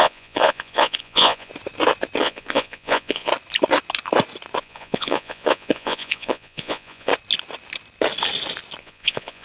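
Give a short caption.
Close-up eating sounds of chicken curry and rice being eaten by hand: wet chewing, lip smacks and mouth clicks in irregular quick runs.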